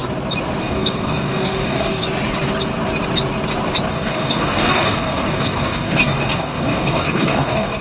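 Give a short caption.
Engine and road noise inside an intercity coach's cabin as it drives at speed on a highway, with frequent light clicks and rattles throughout.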